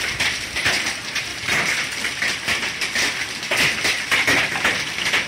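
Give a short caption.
Heavy rain mixed with small hailstones, less than quarter size, coming down hard, with many sharp clicks of stones striking hard surfaces over a steady rush of rain.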